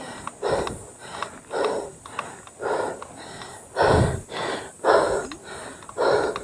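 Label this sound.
breathing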